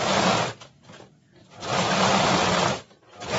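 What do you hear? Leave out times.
Sewing machine stitching the lining seam onto a blouse sleeve.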